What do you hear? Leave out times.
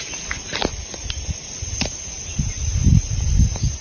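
Insects buzzing in a steady, high-pitched drone.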